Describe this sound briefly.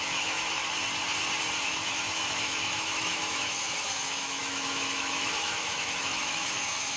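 Band sawmill running steadily, its blade sawing lengthwise through a large dry teak log.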